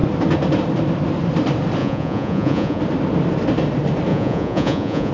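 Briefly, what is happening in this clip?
Passenger train running along the track: a steady rumble with wheels clicking over rail joints.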